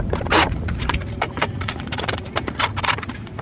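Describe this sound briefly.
Sheet-metal access covers being fitted back onto an electric water heater's side panels: a run of clicks, knocks and scrapes, with a few louder scraping bursts.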